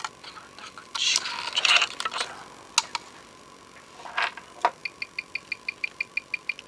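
Clicks and knocks of a wristwatch being clamped into a timegrapher's microphone stand, then, from about four and a half seconds in, the even ticking of the watch's ETA automatic movement as picked up by the timegrapher, about six ticks a second (21,600 beats an hour).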